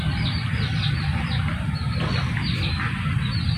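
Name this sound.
bird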